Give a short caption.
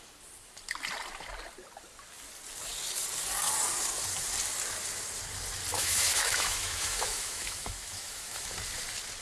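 Kayak paddle strokes: irregular splashes with water dripping off the blade as the boat is worked slowly into a weedy cove.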